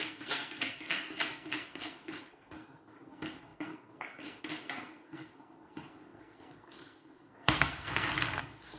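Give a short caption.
Cooked spaghetti being scraped out of a plastic colander into a pan with a utensil: a dense run of clattering and scraping.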